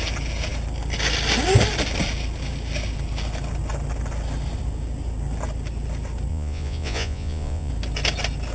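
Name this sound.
rollator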